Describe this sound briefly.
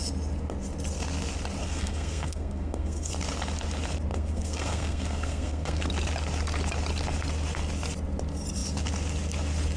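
Soft reformed gym chalk crushed and crumbled between fingers: a soft crunching with many small sharp cracks and crackles as the blocks break apart into powder, over a steady low hum.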